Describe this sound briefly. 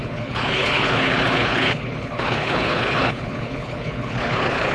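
Bench buffer motor running steadily.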